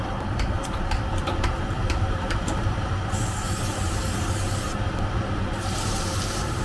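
A few light taps at a nonstick frying pan, then a grinder turned over the pan with a brief gritty hiss about halfway through. Near the end, raw shrimp go into the hot oiled pan and start to sizzle, over a steady low hum.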